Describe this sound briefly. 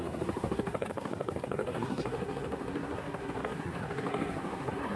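A steady mechanical drone with a fast, even chopping beat, growing gradually louder.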